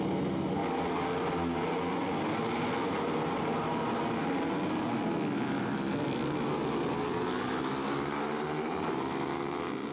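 A pack of 150cc four-stroke supermoto motorcycles launching off the start line and racing. One held engine note is followed, about half a second in, by many engines revving together, their overlapping pitches rising and falling through the gear changes, easing off slightly near the end as the pack pulls away.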